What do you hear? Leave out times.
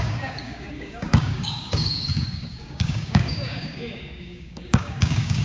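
Indoor volleyball being played: repeated sharp smacks of the ball being hit and striking the court floor at uneven intervals, with players' voices calling out between them, in a large reverberant hall.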